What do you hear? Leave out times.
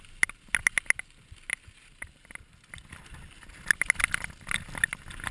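Mountain bike ridden fast over a rough gravel and dirt trail: a constant clatter of rapid knocks and rattles from the bike and its mounted camera over bumps, on top of a low rumble of tyres and air over the microphone.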